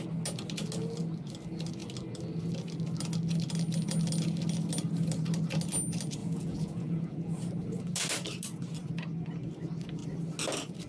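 Irregular metallic clicks and clinks of a hand tool and loose parts on the handlebar clamp bolts of a Yamaha PW80, with two louder clanks, one about two-thirds of the way through and one near the end, over a steady low hum.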